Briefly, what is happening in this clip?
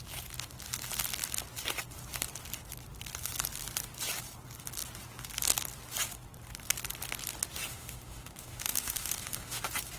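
Foam-bead slime (floam) squeezed and kneaded in the hand, giving a dense, irregular run of crackling and crunching as the beads are pressed and the slime pulls apart.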